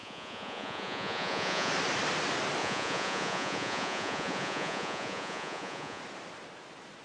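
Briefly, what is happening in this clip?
Sea surf on a rocky shore.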